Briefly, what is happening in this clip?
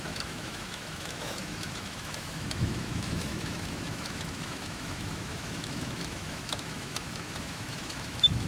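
Steady rain with rolling thunder.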